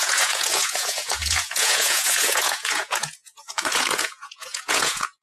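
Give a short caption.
Plastic snack bag crinkling and tearing as it is pulled open by hand.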